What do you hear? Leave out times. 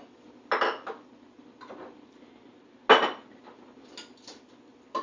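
Dishes and cutlery clattering and clinking in irregular bursts.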